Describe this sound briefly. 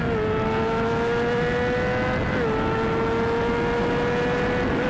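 Inline-four 600-class sport bike engine running at high, steady revs with constant wind rush.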